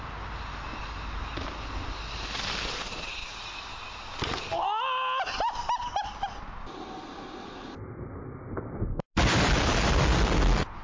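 A mountain bike ridden fast along a wet dirt trail: loud wind buffeting on the microphone over tyre noise, with a short gliding pitched sound about four and a half seconds in and a very loud rush of noise from about nine and a half seconds in.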